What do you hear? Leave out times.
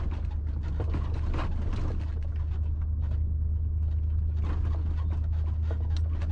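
Inside the cab of a disabled truck under tow: a steady low drone with road noise and scattered knocks and rattles from the cab.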